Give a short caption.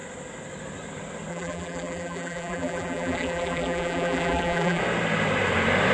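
Vans driving past on the road: one fading away early.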